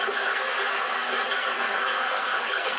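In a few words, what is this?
stream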